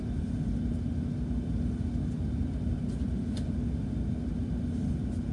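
Steady low background rumble with a faint hum, and a few faint short clicks as a marker draws lines on small craft pieces.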